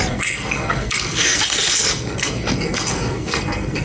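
Close-up eating sounds: a man chewing and slurping hot noodles and fried egg, with small wet mouth clicks and chopsticks knocking the bowl. One longer airy slurp comes between about one and two seconds in.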